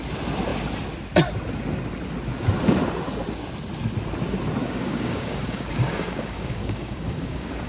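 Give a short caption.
Surf washing onto a beach.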